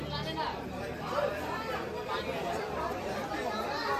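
Chatter of a crowd: several people talking at once, overlapping voices with no one voice clear.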